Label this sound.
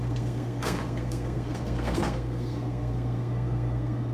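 cupboard door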